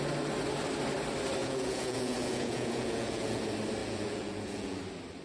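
Metro train running along the station platform: a steady rumble with a low motor hum. It eases off and fades out near the end.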